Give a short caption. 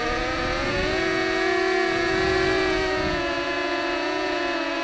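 Electric motors and propellers of an RC quadcopter whining steadily.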